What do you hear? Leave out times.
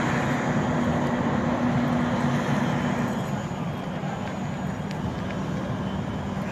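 Vehicle engine noise at a fire scene.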